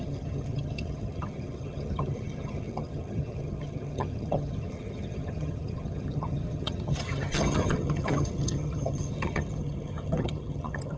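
Small clicks and knocks of pliers working a hook out of a fish's mouth, with a cluster of sharper knocks about seven and a half seconds in, over a steady low rumble.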